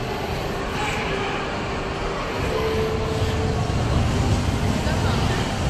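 Shopping-mall ambience: a steady low rumble with faint distant voices, the rumble growing louder from about halfway through.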